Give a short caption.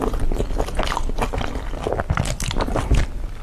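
Close-miked eating of pan-fried dumplings: steady chewing with crisp crunches and many small clicks from the mouth.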